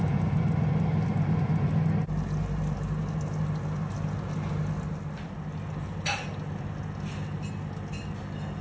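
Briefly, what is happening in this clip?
Fan-forced oven's fan humming steadily with the oven door open.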